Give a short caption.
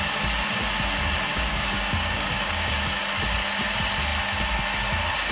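Small bench metal lathe running steadily, its motor and gears giving a steady whine, while the tool bit turns a brass workpiece.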